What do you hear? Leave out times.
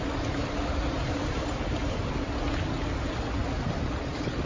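A steady rumble and rattle of a large pack of mountain bikes rolling over cobblestones, their knobby tyres and rattling frames and chains passing close by in a continuous stream.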